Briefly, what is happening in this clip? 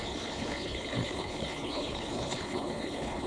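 Outdoor ambience with faint bird chirping over a steady low hum.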